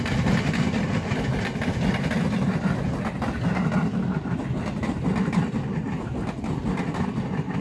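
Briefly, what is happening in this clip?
Electric commuter train passing close by, its wheels clattering over the rail joints.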